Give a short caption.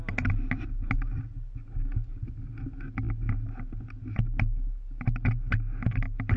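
Handling noise from an action camera being moved and fixed in place: a string of sharp knocks and clicks with rubbing against the microphone, over a steady low hum.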